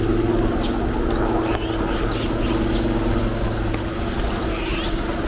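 Steady mechanical hum of a running motor, with small birds chirping repeatedly over it.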